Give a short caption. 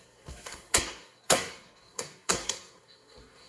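Irregular sharp clicks and knocks, about eight, from circuit switches and relays of a water race arcade game's control system being switched on, over a faint steady hum.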